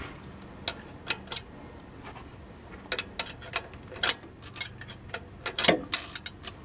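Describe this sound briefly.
Socket ratchet clicking in short, irregular runs as a 15 mm pulley mounting bolt is driven in, with tools rubbing and knocking against metal.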